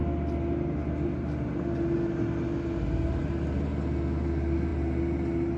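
A machine's motor running steadily: a low drone with a constant higher hum over it.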